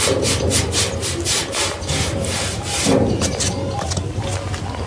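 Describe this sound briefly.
Paintbrush scrubbing paint onto a metal sign board.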